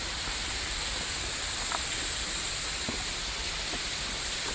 Tianmu, Shilin District - Hiking trails
walking in the Hiking trails, Sony PCM D50 + Soundman OKM II